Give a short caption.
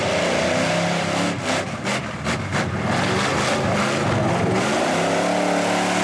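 Lifted Jeep Wrangler mud truck's engine revving hard as it churns through a mud bog pit, its note rising and falling with the throttle.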